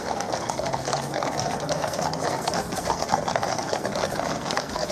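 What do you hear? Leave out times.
Many horses' shod hooves of a mounted Household Cavalry troop clip-clopping on the road as they ride past.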